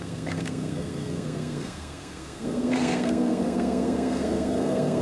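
A cat purring up close: a softer stretch that stops about one and a half seconds in, then a louder, steady purr from about two and a half seconds in, with a few faint clicks over it.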